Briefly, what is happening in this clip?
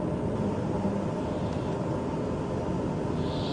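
Steady outdoor background noise: a low, even hum with a thin steady tone, faint low tones that come and go, and a few faint ticks.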